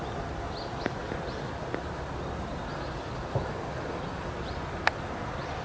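Steady outdoor background noise with faint high chirps of small birds and a few sharp clicks or knocks, the sharpest about five seconds in.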